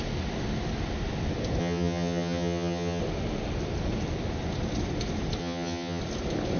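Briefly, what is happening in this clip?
Heavy rain falling in a thunderstorm, with low rolls of thunder.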